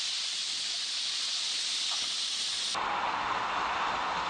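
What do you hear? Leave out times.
Steady high hiss of steam venting from a steam locomotive.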